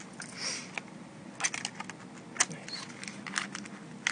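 Hands opening a small cardboard trading-card pack box and pulling out the foil-wrapped pack inside: scattered small clicks and crinkles of card and foil, with a louder rustle near the end.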